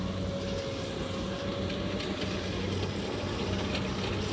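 Kubota rice combine harvester's diesel engine running steadily under load as it cuts and threshes, an even hum with a faint whine over the first couple of seconds.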